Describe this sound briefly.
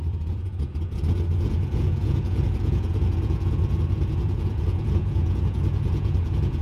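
A Chevy single-cab pickup's V8 with a stage 3 cam, cold-started after sitting for weeks: the starter cranks briefly.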